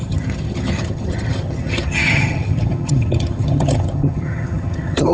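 A flexible black plastic nursery pot being squeezed and worked by hand to loosen a tightly packed root ball, with scattered small clicks and crackles of the plastic. A low rumble joins about halfway through, and a sharp loud sound comes just before the end.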